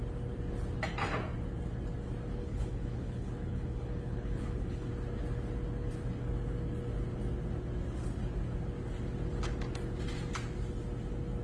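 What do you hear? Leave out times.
Steady loud machine hum of hatchery incubator and ventilation fans, with a constant tone in it. Over it a few clatters and clinks of plastic egg baskets and eggs being handled.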